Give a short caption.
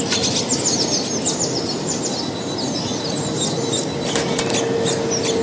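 Small garden songbirds chirping and twittering, many short high calls overlapping, over a steady outdoor background hiss.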